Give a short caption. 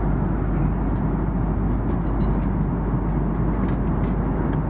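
Steady cabin noise of an Airbus A330-300 in cruise: a dense, even rush of airflow and engines, with a few faint light clicks.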